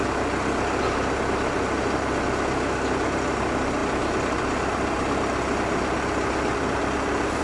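Komatsu backhoe loader's diesel engine idling steadily, unattended, with no change in speed; the sound cuts off abruptly near the end.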